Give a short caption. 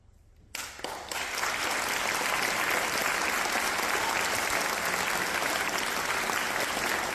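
Audience applauding.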